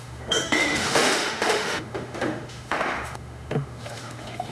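Water running briefly, followed by a few light clicks and knocks.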